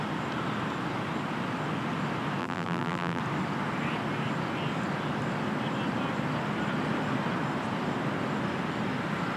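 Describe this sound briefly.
Steady outdoor background noise, an even rush with no clear tone.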